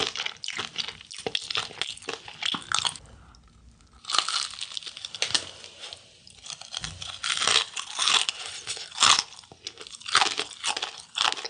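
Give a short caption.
Close-miked biting and chewing of a fried cheese corn dog crusted in crushed instant-ramen snack: dense, crisp crunching and crackling.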